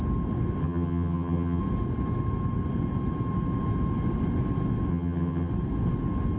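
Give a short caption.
Boeing 737 MAX 8's CFM LEAP-1B turbofan engines at takeoff thrust during the takeoff roll, heard inside the cabin just ahead of the wing: a loud, steady rushing noise with a steady high whine on top.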